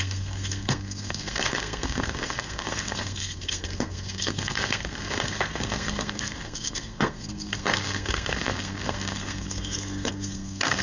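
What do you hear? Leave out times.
Dyed gym chalk being crushed and crumbled, a run of irregular dry crunches and crackles with a few sharper snaps.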